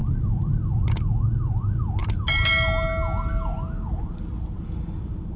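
Ambulance siren wailing ahead in traffic, a quick rising-and-falling sweep about two times a second, heard from inside a moving car over the low rumble of engine and road. About two and a half seconds in, a steady tone joins for about a second, and the siren fades away after about four seconds.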